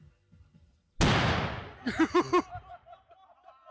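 A single loud bang about a second in, from a homemade ground cannon being fired with a flaming stick, its sound falling away over most of a second. Right after it, a voice calls out in a few quick rising-and-falling syllables.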